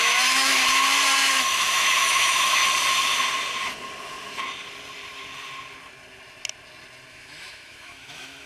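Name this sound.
snowmobile engine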